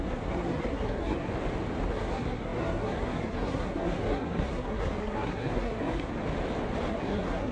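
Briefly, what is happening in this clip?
Loud, steady rush of wind on the microphone and road noise from a motorcycle riding at speed.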